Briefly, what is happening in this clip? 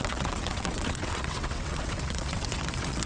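Fishing boat's engine running steadily, under wind on the microphone and the hiss of water spraying and splashing on the sea surface.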